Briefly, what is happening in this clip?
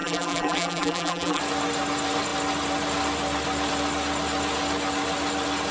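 Metal lathe running and turning down a steel excavator bucket pin with a carbide cutting tool: a steady machine hum with a couple of clear, even tones.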